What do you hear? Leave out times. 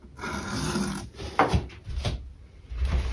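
Handling noises: irregular rubbing and scraping bursts with a few light knocks as the paint jar and the airbrush with its hose are picked up, shown and moved.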